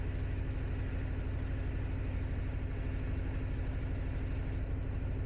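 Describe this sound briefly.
Diesel locomotive engine running steadily, heard from inside the cab as the train moves along, with a strong low drone.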